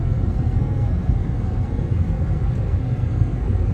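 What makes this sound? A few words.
car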